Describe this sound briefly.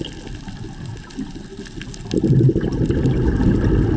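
Scuba regulator breathing underwater.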